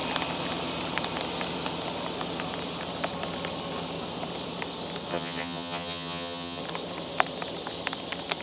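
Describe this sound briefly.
Full-size van's engine running as the van creeps away across a soft grass field, the sound fading steadily as it recedes.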